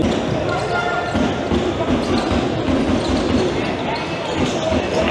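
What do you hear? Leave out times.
Basketball bouncing on a hardwood court during game play.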